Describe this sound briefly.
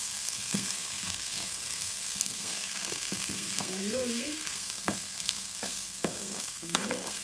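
Shrimp, corn and mixed vegetables sizzling in a frying pan, with a steady hiss, while a wooden spatula stirs them, scraping and knocking against the pan now and then.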